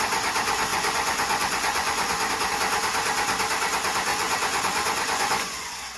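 Starter cranking a 24-valve Cummins 5.9 inline-six diesel that does not fire, its first start after a fire-ring head gasket job. It is a loud, even churn with rapid regular pulses; about five and a half seconds in the cranking stops and the sound winds down over about a second.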